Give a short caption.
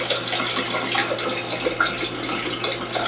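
Cold filtered water pouring steadily from a plastic pitcher into a glass pitcher of ground coffee, splashing onto and soaking the grounds for cold brew.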